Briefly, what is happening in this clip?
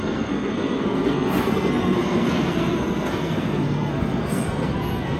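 Kawasaki R211T subway train running into an underground station on steel rails: a loud, steady wheel-on-rail rumble.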